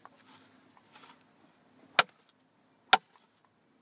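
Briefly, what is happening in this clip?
A large handmade camp knife with a 13-inch ATS-34 steel blade chopping into a heavy log.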